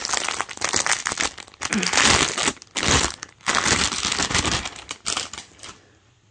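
Clear plastic bags crinkling and rustling as doll clothes are handled and unwrapped, loudest about two and a half seconds in and stopping a little over five and a half seconds in.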